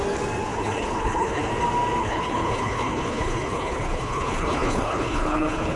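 Trolleybus electric traction motor whining as the bus picks up speed, the whine rising steadily in pitch over a constant road and tyre rumble, heard from inside the passenger cabin.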